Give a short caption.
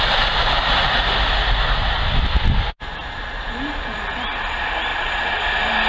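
Class 43 HST diesel power cars and coaches passing through stations at speed: a loud, steady rush of engine and wheel noise.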